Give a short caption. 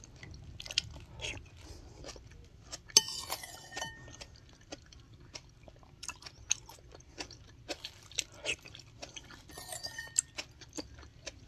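Close-up chewing of es campur, a milky iced dessert with jelly pieces, with soft crunches and many small mouth clicks.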